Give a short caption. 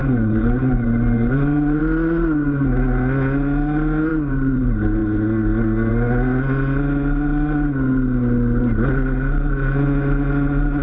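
Enduro dirt bike engine under way on a trail.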